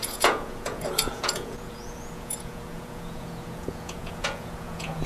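Scattered light metallic clicks and taps of hand tools and parts being worked into place on the engine, about half a dozen spread over several seconds, over a faint steady hum.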